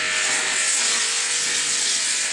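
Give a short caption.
Pressure washer running steadily: the loud hiss of its water jet spraying a motorcycle's frame and wiring area, over a steady hum from the machine.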